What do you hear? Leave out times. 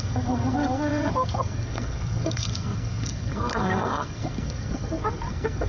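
A flock of hens and roosters clucking and calling in short squawks and sliding notes, with scattered sharp taps.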